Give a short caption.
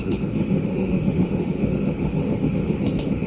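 Vintage Berni ceiling fan, a Panama copy, running steadily among other ceiling fans, giving a low steady whir. A few faint sharp clicks come in pairs.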